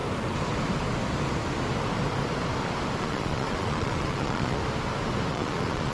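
Stream water rushing over rock ledges in small cascades and rapids: a steady, even rush.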